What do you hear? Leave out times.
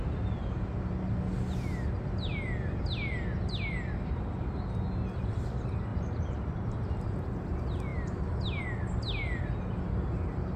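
A songbird singing.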